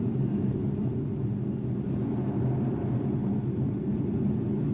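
Low, steady drone of an airliner cabin in flight, engine and airflow noise, recorded on a mobile phone inside the plane.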